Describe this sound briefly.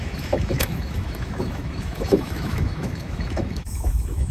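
Small waves lapping and slapping irregularly against a bass boat's hull, over a low wind rumble on the microphone.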